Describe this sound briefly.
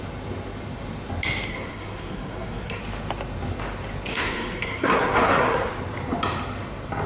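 Small metallic clicks and pings from the pointer and recording drum of a Hounsfield tensometer being set by hand.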